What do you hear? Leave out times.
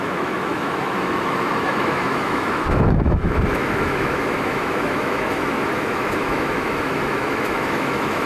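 Steady rushing ambient noise, like air conditioning in a large indoor hall.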